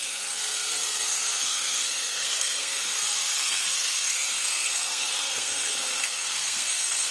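Electric sheep-shearing clipper running steadily, its blades cutting through the fleece.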